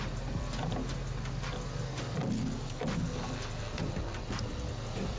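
Hand pop-rivet gun squeezed to set blind rivets in a sheet-metal roof plate, the mandrels snapping with sharp cracks several times, the loudest about two seconds in. A steady low hum runs underneath.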